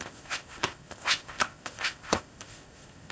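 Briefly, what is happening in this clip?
Tarot cards being flipped face up and laid down on a cloth-covered table.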